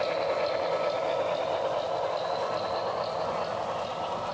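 Broadway Limited Imports model Norfolk & Western Class J steam locomotive and its passenger cars running past on the layout, a steady rushing sound with no breaks.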